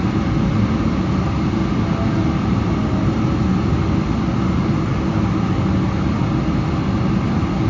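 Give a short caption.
Steady low cabin rumble of a Boeing 777-300ER taxiing, heard from inside the cabin over the wing. Its GE90-115B turbofans are at idle taxi thrust.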